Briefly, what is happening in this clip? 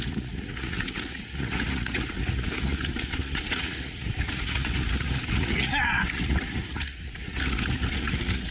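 Mountain bike ridden fast down a dry, loose, dusty dirt trail, heard from a camera on the rider: a continuous rush of wind over the microphone, with tyres scrabbling on the dirt and the bike rattling over rough ground in many short knocks.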